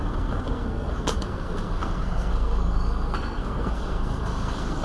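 Heuliez GX 327 city bus's rear-mounted engine idling at a standstill, a steady low rumble, with two short sharp clicks, one about a second in and one near the end.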